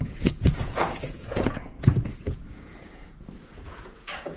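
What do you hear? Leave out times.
Irregular light knocks and clicks, a few at a time, with rustling handling noise in between, over quiet room tone.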